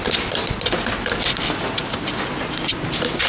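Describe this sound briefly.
Footsteps crunching and scuffing over grit and debris on a hard floor: a string of irregular sharp crackles.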